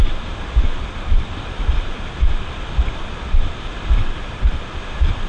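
Walking footsteps on wet sand, heard as dull low thuds about two a second, over a steady hiss of surf and wind.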